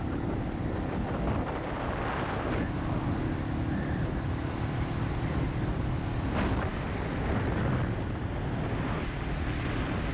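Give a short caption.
Yamaha XT250's single-cylinder four-stroke engine running steadily while riding, mixed with wind noise on the microphone.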